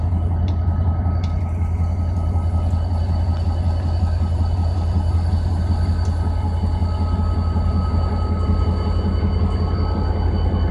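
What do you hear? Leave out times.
EMD GT22CW diesel-electric locomotive's two-stroke diesel engine running with a steady low drone as the train starts to depart, slowly growing louder as the locomotive begins to move past.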